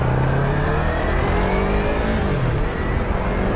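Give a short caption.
Yamaha sport bike engine pulling away from a stop.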